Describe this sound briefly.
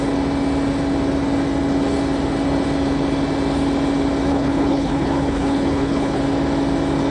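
Large lattice-boom crane's diesel engine running steadily with a constant hum. Late on, a deeper tone joins and the engine grows slightly louder.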